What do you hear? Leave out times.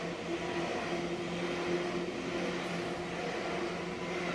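Electric commuter train running past over a level crossing.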